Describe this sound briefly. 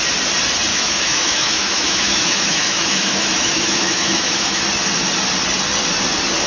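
Lego Technic 4x4 off-roader's Powered Up motors and gear train running steadily as it tows a heavy load, a constant even whirring noise.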